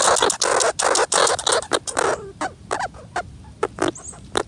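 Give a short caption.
Red squirrel rummaging and crunching through bird seed in snow at the microphone.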